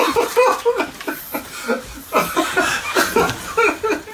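Excited laughter in a rapid run of short, breathy laughs, several a second.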